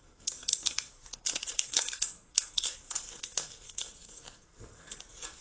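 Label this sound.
packaging wrap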